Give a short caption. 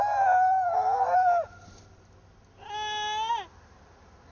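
Two long bleating calls.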